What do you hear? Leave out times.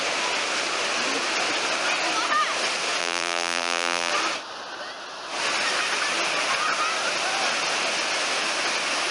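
Wave pool's machine-made waves rushing and breaking in a steady, surf-like wash of water, with the voices of many bathers mixed in.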